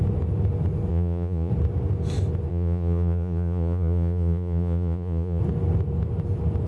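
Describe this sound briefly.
Cabin noise of an Airbus A319 on final approach, heard from a window seat over the wing: a loud, steady low rumble of engines and rushing air.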